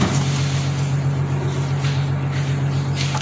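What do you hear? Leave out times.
Scissors snipping through crisp flatbread.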